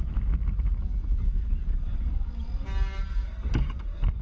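Onboard a small electric race kart: a steady low rumble of wind on the microphone and the chassis rattling over asphalt at speed. A short horn toot sounds about three seconds in, followed by two sharp knocks.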